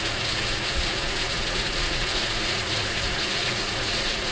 chaudiere-defaut
My water heater is defective and makes noise like hell
machine, boiler, heating, heater